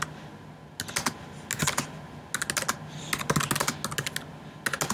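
Typing on a computer keyboard: quick runs of key clicks in about six bursts, with short pauses between them.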